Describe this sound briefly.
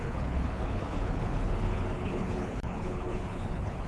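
City street traffic: a steady low hum of passing cars.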